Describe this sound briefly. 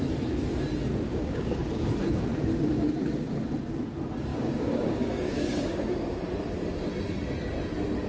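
Norfolk Southern diesel locomotives pass close by, their engines running with a deep drone.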